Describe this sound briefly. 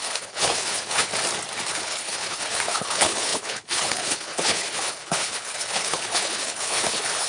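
Zip-top plastic bag of chicken wings in marinade being turned and squeezed by hand, the plastic crinkling and crackling continuously close to the microphone.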